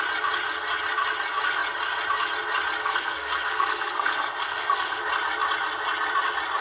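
HO scale model diesel locomotive and loaded gondolas running slowly on track: a steady mechanical whir and rattle from the small motor and the wheels on the rails, with no deep bass.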